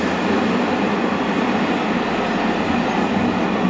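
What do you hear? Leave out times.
A JR West 283 series "Ocean Arrow" limited express train running into an underground station platform. There is a steady, echoing rumble of wheels and motors.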